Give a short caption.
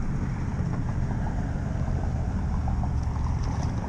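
Steady low wind rumble on the microphone over open water.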